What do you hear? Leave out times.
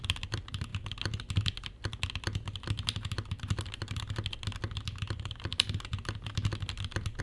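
Continuous fast typing on a Rama M65-A custom mechanical keyboard, top-mounted with an aluminium plate, fitted with lubed 62 g C³ Tangerine v2 linear switches and GMK keycaps: a dense run of keystrokes with a few brief pauses and an occasional louder stroke.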